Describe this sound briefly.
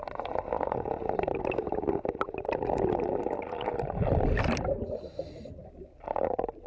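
Underwater sound of a scuba diver breathing through a regulator, with exhaled bubbles gurgling past the microphone.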